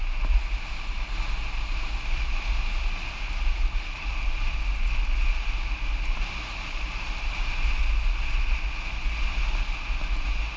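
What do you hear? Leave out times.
Mountain bike descending a dirt trail at speed: wind buffeting the action camera's microphone over the rattle and tyre noise of the bike.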